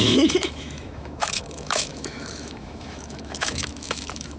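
BB gun fired once, a short sharp burst right at the start, followed by a few separate sharp clicks.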